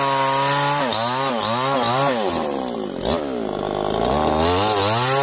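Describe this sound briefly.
Petrol chainsaw cutting through sengon logs, its engine revving up and down as the throttle is worked.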